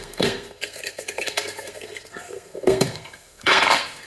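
Clinks and rustling of a hand drawing a lot from a container: sharp clicks near the start and about three seconds in, then a short rustle just before the end.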